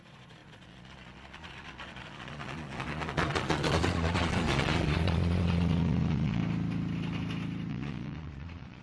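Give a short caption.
Kawasaki Brute Force 650 ATV's V-twin engine running as the plowing quad comes closer, grows loud and fades as it passes. After a sudden cut, the engine runs steadily with an even beat.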